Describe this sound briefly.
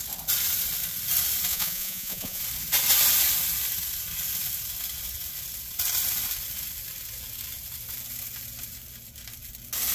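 Brisket drippings sizzling on hot charcoal in an ugly drum smoker.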